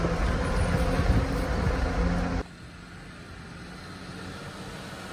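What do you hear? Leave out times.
Jeep Wranglers driving slowly on a dirt trail: engine running and tyres rumbling over the ground.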